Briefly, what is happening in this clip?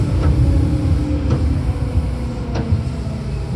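Running sound of a Seibu 4000 series electric train heard from inside the car.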